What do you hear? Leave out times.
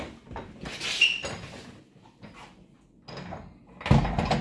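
Crane Cromwell urinal flushing.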